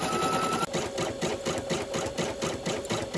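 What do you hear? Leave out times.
Brother Innovis NV880E embroidery machine stitching out text.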